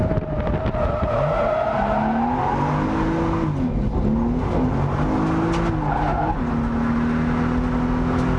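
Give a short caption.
Nissan 240SX (S13) drift car heard from inside the cabin.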